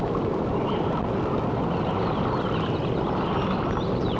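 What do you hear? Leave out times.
Steady rushing of running water, like a stream.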